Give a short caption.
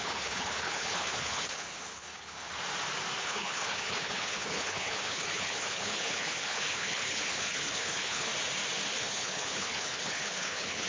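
Many electric model trains running at once, their wheels on the rails and motors making a steady rushing whir, with some low hum underneath.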